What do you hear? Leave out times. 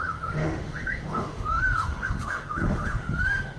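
Birds chirping and twittering, a steady run of quick warbling notes.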